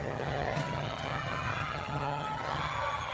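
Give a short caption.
Volleyball rally in a gym: the ball is struck again and again by the players' hands and forearms, over a steady mix of players and spectators calling out and cheering.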